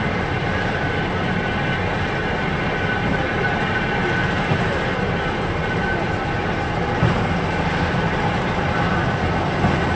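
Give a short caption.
A small diesel shunting locomotive running steadily as it is slowly turned on a turntable, with a steady high whine and a few light clanks.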